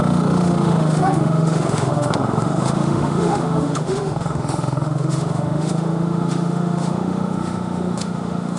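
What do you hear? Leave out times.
A motorcycle engine passes close by.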